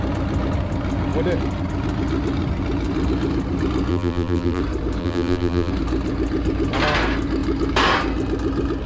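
A pickup truck's engine idling steadily, with a low rumble and a rapid clatter. Two short harsh noises come about six and a half and seven and a half seconds in, a second apart.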